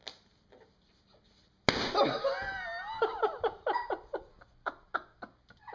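A long twisty balloon bursting with a single sharp pop about two seconds in, after quiet scratching. A person's voice rises right after it and breaks into a run of short bursts of laughter.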